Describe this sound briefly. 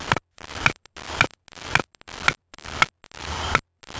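Wooden baton striking the spine of a Blind Horse Knives Pathfinder 1 knife, batoning the blade down through a short log section.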